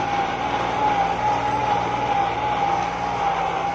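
New Holland 5620 tractor engine running steadily under load while pulling a disc harrow through wet soil, with a steady, slightly wavering high whine over the engine note.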